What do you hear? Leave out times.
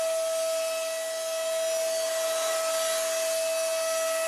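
CNC milling machine cutting metal: a steady high whine from the spindle and cutter over a faint hiss.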